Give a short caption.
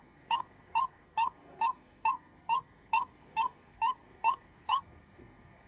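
White-breasted waterhen calling.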